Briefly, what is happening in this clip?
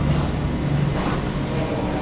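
A steady low machine hum with a faint even tone, and a couple of faint knocks early on.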